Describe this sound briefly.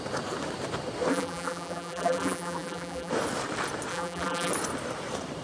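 Rucksack handling noise: irregular rustling and scraping of pack fabric and foam as a cut-down foam sleeping pad is slid into the pack's back sleeve.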